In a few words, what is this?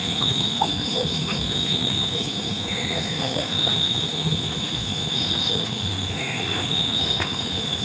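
cricket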